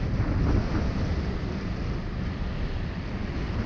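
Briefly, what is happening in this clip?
Wind rushing over the microphone of a wing-mounted camera on a hang glider in flight: a loud, steady low rumble, with a few brief hissy gusts now and then.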